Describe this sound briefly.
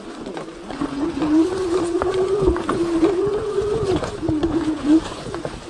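Fat-tire electric mountain bike jolting over a rough trail.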